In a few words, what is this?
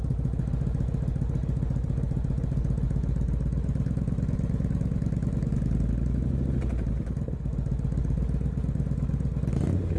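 motorcycle engine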